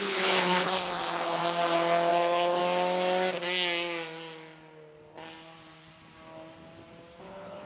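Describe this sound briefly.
Rally car engines revving hard on a tarmac stage.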